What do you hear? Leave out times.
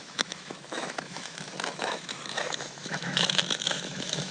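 Ice skate blades scraping and gliding on clear pond ice, a continuous run of irregular scratches and crackles that swell and fade with each stroke.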